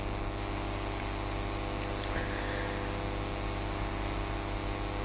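Steady electrical mains hum with a buzzy stack of evenly spaced overtones, and a few faint ticks.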